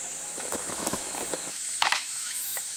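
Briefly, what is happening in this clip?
Steady high-pitched chirring of crickets, with scattered clicks and knocks of camping gear being handled.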